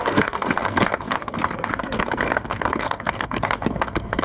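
Crowd applauding, with scattered, distinct claps.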